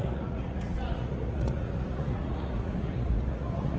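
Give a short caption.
A cardboard trading-card box being opened and handled, with a few light clicks and scuffs, over steady room noise and faint voices in the background.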